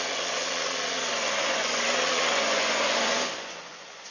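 Volkswagen-engined rail buggy running hard on a climb, a steady engine note under a lot of noise. It cuts off abruptly about three and a half seconds in.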